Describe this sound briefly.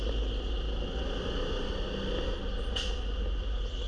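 Go-kart being driven at speed, heard from on board: a steady engine rumble.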